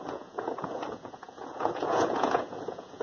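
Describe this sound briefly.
Heavy-duty tarp rustling and crackling as it is hauled in and bunched up by hand, in irregular loud bursts.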